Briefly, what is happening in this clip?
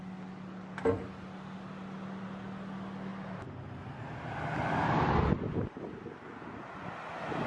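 Angle grinder grinding through steel rivets on a bus radiator fan's shroud ring.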